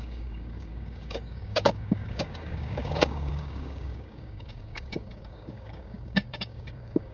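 Log handling at a portable bandsaw sawmill: a low machine hum that fades about halfway through, under scattered sharp metallic knocks and clanks as a cant hook and the mill's log clamps work a squared black locust log.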